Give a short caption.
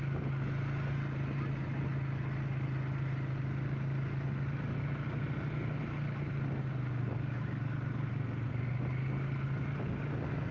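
Quad bike engine running steadily at close range while riding across rough ground, its hum holding a fairly even pitch.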